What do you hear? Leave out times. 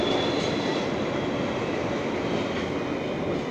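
R143 subway car running along elevated track, heard from inside the car: a steady rolling rumble of wheels on rail with a faint high whine above it.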